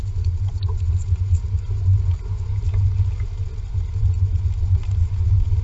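Great tit shuffling and settling on its nest inside a wooden nest box: faint scattered scratching and rustling of claws and feathers in the moss and wool lining, over a steady low rumble.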